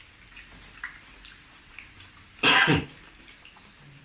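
A man gives one short, harsh throat-clearing cough about two and a half seconds in.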